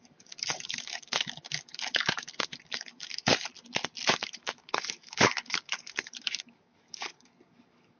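Foil wrapper of a 2013 Topps Strata football card pack being torn open and crinkled by hand: a quick run of crackling rips lasting about six seconds, with one last short crinkle near the end.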